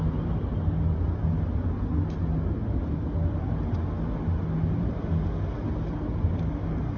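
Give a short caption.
Steady road traffic noise: a continuous low rumble of cars on a city avenue.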